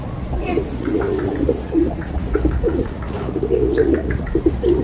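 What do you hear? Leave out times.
Domestic pigeons cooing over and over in short low phrases.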